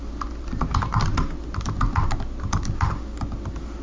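Typing on a computer keyboard: a run of irregular keystrokes, some louder than others.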